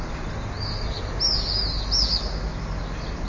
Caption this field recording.
swallows, from the walls of the ancient town. Beautiful and picturesque walk